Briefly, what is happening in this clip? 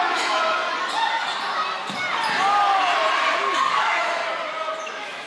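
Live game sound in a gymnasium: a basketball dribbling on the hardwood court, with voices of players and spectators echoing in the hall.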